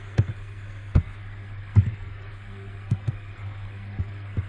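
Computer keyboard keys being pressed: several separate, irregularly spaced clicks over a steady low electrical hum.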